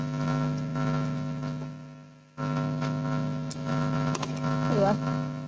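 Electrical mains hum, a steady buzz. It cuts in suddenly, fades away, then cuts in again about two seconds in and fades out near the end, with a few faint clicks on top.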